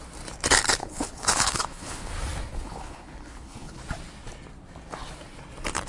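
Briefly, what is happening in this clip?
Handling of tent fabric and the Velcro strip on a foam draught pad.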